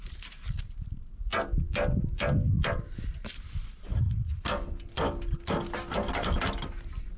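Irregular metallic clicks and knocks from a steel wheelbarrow as its wheel and axle are worked by hand; one strike rings briefly.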